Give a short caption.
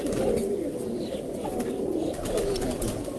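Domestic pigeons cooing, many overlapping coos forming a continuous low murmur.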